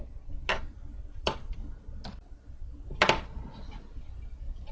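A wide flat wash brush knocking against a watercolour palette while paint is mixed in its well: four short, sharp clicks about a second apart, the one near the end the loudest.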